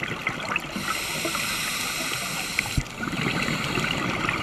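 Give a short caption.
Scuba diver breathing through a regulator underwater.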